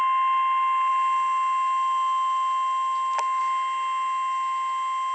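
NOAA Weather Radio warning alarm tone: a single loud, steady high-pitched tone of about 1050 Hz that switches on abruptly about a third of half a second in and holds unbroken. It signals an Emergency Alert System activation, here for a severe thunderstorm warning.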